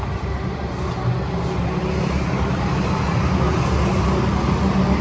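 Steady street traffic noise with a continuous low engine rumble from motorbikes on the road.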